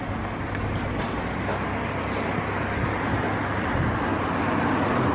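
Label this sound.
traffic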